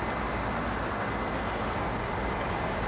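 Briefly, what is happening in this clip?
Steady rumbling roar of an Airbus A321's jet engines on final approach.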